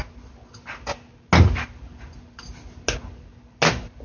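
Handling a glass slow-cooker lid while its knob handle is unscrewed and set down: a few light clicks, a heavier knock about one and a half seconds in, and a sharp click near the end.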